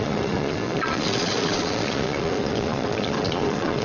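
Batter-coated swordfish medallion sizzling as it is laid into hot oil in a frying pan, with a sharp tick about a second in and a burst of sizzle that swells and then settles.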